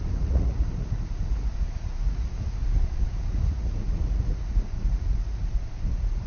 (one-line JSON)
{"title": "car and wind", "date": "2010-06-16 13:35:00", "description": "愛知 豊田 wind car", "latitude": "35.14", "longitude": "137.15", "altitude": "89", "timezone": "Asia/Tokyo"}